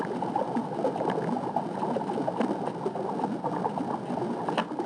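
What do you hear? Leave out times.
Steady underwater water noise, a low bubbling, gurgling rush with scattered faint clicks.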